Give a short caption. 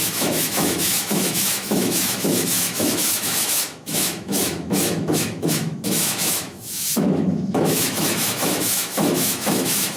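Hand block-sanding body filler on a steel truck cab panel, the sandpaper rasping in quick back-and-forth strokes with a few short pauses.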